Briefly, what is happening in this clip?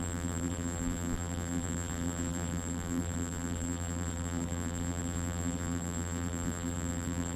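Small RC airplane's electric motor and propeller running at a steady cruise throttle, heard from the onboard camera with wind rush over the airframe and a thin, steady high whine alongside.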